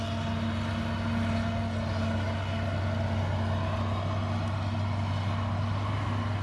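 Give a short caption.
Claas Jaguar self-propelled forage harvester running under load while chopping grass and blowing it into a trailer, together with the engine of the tractor pulling the trailer alongside: a loud, steady drone with a constant low hum.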